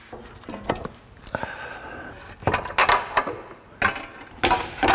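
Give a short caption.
Sharp metal knocks and clanks of a hand tool on a front drive axle being worked free.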